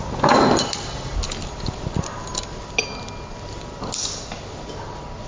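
Metal fittings at the top of a stainless steel still column clinking as they are handled: a rustle and a few light clicks about half a second in, a click that rings briefly about two and a half seconds in, and a sharper click a little later.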